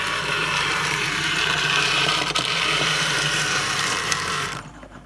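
N-scale model train running: a steady whir and rattle of the locomotive's motor, gears and wheels on the track, not quite quiet because some locomotives still need new wheels and motor adjustment. It cuts off abruptly about four and a half seconds in.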